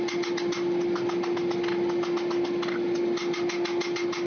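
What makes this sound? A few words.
hammer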